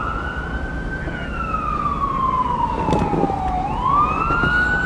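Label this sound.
siren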